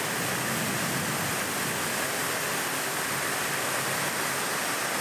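Heavy rain and floodwater rushing through the street, a steady, even hiss.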